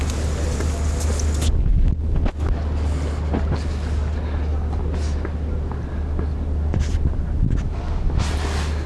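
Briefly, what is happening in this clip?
Wind and handling noise on a body-worn camera microphone while walking: a steady low rumble with hiss.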